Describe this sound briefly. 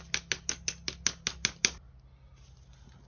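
A flint struck rapidly against a stone to throw sparks into tinder.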